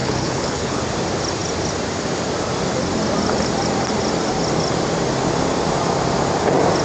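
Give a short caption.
Crickets chirping faintly in rapid, evenly pulsed high-pitched trills over a low hiss.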